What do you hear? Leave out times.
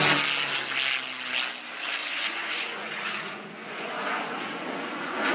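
A P-51 Mustang's Merlin V-12 and an F-16's jet engine fly past together.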